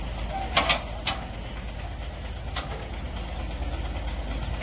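An engine idling steadily with a low, even rumble, with a few sharp knocks, the loudest about a second in.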